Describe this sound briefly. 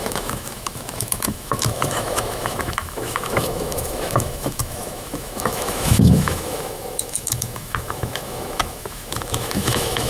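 Small clicks and taps of hands handling plastic parts and wiring as a P-clamp is fitted around a pump's wiring harness and screwed to its plastic bracket.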